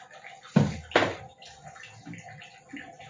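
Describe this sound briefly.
A few sharp knocks and clicks as a steel spoon taps the cooking pot and plastic spice containers are handled.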